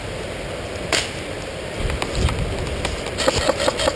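Airsoft rifle shots: a single sharp crack a little past a second in, then a quick string of about five cracks near the end, with a brief low rumble of movement in between.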